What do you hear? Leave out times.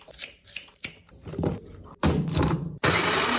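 Close-miked cooking sounds in quick cuts: a chef's knife cutting into raw chicken drumsticks on a wooden board, knocks and taps of utensils and a jar, and a spoon stirring thick green gravy in a pan.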